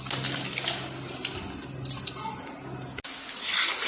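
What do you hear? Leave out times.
Outdoor ambience: a steady high-pitched insect drone, broken by scattered sharp knocks and clicks, two of them much louder than the rest.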